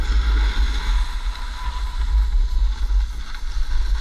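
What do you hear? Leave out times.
Wind buffeting an action camera's microphone as a snowboard runs downhill, with the board's edge scraping and hissing over the snow in surges as it turns.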